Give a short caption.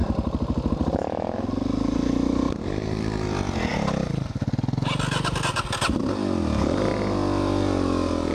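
Suzuki DR-Z400SM's carburetted single-cylinder four-stroke engine under way, its pitch rising and falling as the throttle is worked and gears change.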